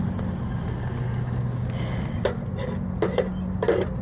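Steady low wind rumble, with four sharp metallic clinks in the second half, about two and a half seconds in and again over the following second and a half, from the metal cook pot and windscreen on a solid-fuel camp stove.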